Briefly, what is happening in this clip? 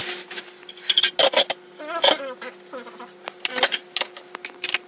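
Hard plastic office-chair parts knocking and clicking together as they are handled. The result is an uneven string of sharp taps and clacks over a faint steady hum.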